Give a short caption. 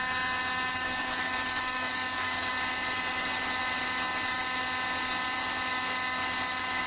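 AC TIG welding arc on aluminum from a Miller Multimatic 220 AC/DC welder with the AC frequency set to 150 Hz.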